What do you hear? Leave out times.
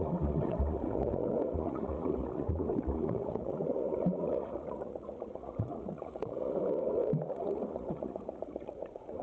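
Muffled underwater water noise picked up by a submerged camera.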